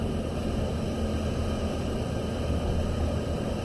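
Steady low hum and hiss of background noise, with one short, sharp sound near the end.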